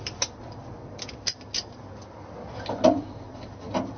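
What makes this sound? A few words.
socket ratchet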